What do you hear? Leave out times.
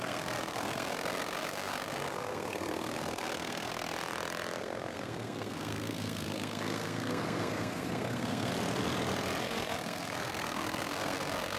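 Several racing lawn mowers' small engines running hard together.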